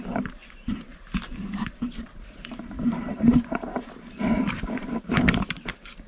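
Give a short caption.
A puppy making intermittent sounds, on and off, mixed with scattered short knocks and rustling.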